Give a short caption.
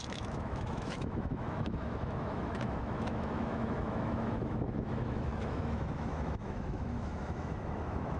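Steady vehicle rumble and hiss throughout, with a few faint scattered clicks.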